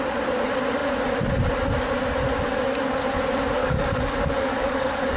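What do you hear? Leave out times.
A swarm of Japanese honeybees buzzing steadily as it clusters on a lure orchid and crawls into a bait hive.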